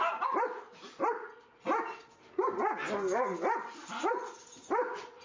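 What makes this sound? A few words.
dog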